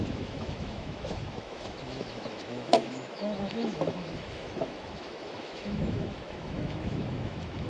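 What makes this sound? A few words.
wind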